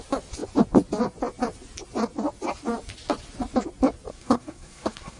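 Gray squirrel calling: a rapid run of short, chattering calls, about four or five a second, loudest about a second in.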